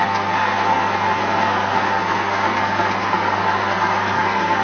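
Commercial ice cream batch freezer running steadily with a constant hum while it discharges ice cream through its open outlet.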